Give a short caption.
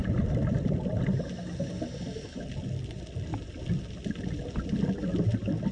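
Muffled underwater rush and rumble of moving water, heard through a camera's waterproof housing, swelling and easing in surges.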